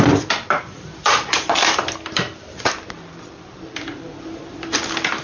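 Scattered handling knocks and clicks, about six in the first three seconds, the loudest about a second and a quarter in. After that it goes quieter, with a faint steady hum.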